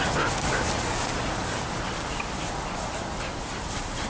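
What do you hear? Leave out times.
Two poodle puppies play-fighting over a toy.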